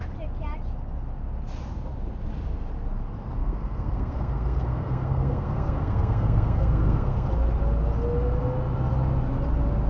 Poznan, Gorczyn, Glogowska Street, on the bus - bus ride towards Gorczyn bus depot
a short ride on an articulated bus, which cracks, rattles, squeal, grinds while it's moving and turning. conversations of passengers.
Poznan, Poland, 17 July 2013